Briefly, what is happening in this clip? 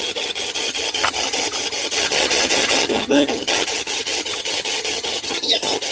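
Spirit box sweeping through radio frequencies.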